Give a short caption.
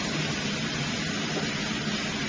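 Ground pork, chayote and carrot strips sizzling and being stirred in a stainless steel pan, a steady frying hiss.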